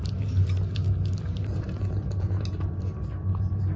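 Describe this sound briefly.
Chihuahua puppy eating dry kibble from a metal bowl: quick, irregular small crunches and clicks, with a steady low hum underneath.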